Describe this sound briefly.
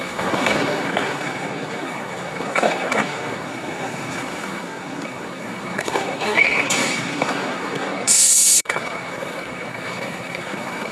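Wheels rolling over skatepark asphalt, skateboard and BMX bike, a steady rolling noise with scattered scrapes and clacks.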